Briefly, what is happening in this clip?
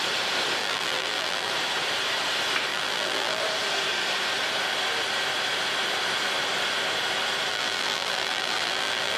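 Steady machinery noise: a constant mechanical hum with several fixed tones over a broad noise.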